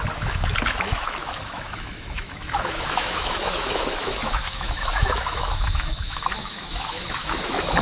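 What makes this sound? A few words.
kayak paddling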